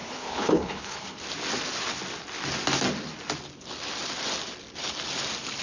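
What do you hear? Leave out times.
A cardboard shipping box being opened and handled.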